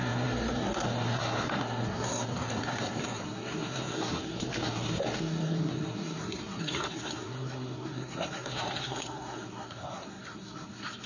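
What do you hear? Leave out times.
Water trickling and splashing in a plastic basin as a puppy is washed by hand, with small splashes and drips throughout.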